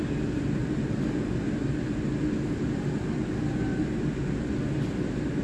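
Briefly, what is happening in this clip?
EMU3000 electric multiple unit standing at the platform with a steady hum. A constant low tone is held throughout.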